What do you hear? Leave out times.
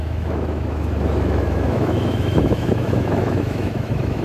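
Motorcycle engine, the single-cylinder of a TVS Apache RTR 160 4V, running steadily on the move, with wind and road noise.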